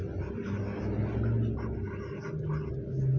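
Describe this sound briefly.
Felt-tip marker writing on a whiteboard: a run of short, scratchy pen strokes as a word is written out.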